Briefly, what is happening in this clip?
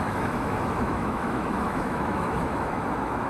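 Steady rushing wind and road noise from riding a BMX bicycle, with road traffic underneath.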